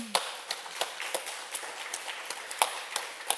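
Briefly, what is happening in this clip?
Audience applauding.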